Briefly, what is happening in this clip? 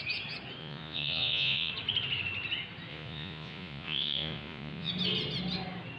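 Caged songbirds chirping and calling.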